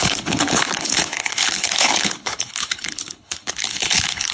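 Foil trading-card pack (Upper Deck Marvel Allure) being torn open and crinkled by hand. There is a dense crackle for about the first two seconds, then sparser crinkles and rustles as the opened wrapper is handled.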